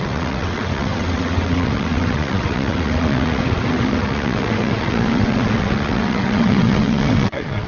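Steady road traffic noise with a continuous engine hum that rises a little near the end, cutting off suddenly about seven and a half seconds in.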